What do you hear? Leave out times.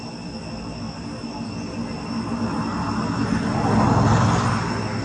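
Steady high-pitched insect buzzing.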